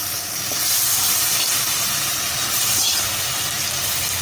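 Sliced onions and freshly added tomato chunks sizzling in hot oil in a metal pot, stirred with a wooden spoon. The sizzle swells a little twice.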